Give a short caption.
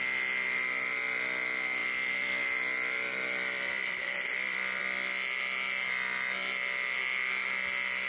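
Waitley YN-5026 18V cordless hammer drill chiselling hard rock with a point chisel. The motor spins up with a rising whine and runs steadily, in three runs with brief stops between.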